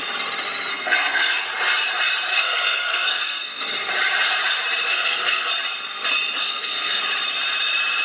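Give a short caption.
Crash cymbal spinning on a lathe while a hand-held cutting tool scrapes its rough grinder-cut edge: a harsh metallic scraping with the cymbal ringing in steady high tones.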